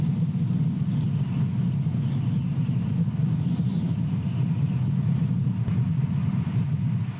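Steady low rumble of wind buffeting the nest camera's microphone.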